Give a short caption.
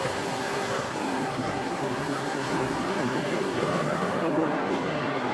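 Massey Ferguson 35X tractor's three-cylinder diesel engine running steadily.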